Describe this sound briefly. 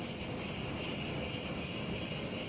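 Steady high-pitched insect chirring that pulses evenly and runs on without a break.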